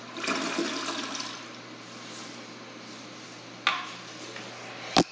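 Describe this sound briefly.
A 2004 Mansfield Alto toilet flushing.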